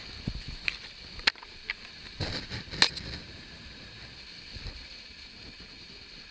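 Bedding rustling and handling noise close to the microphone as a kitten is stroked under a sheet: a few sharp clicks, then a louder brushing scrape about two and a half seconds in, over a steady hiss.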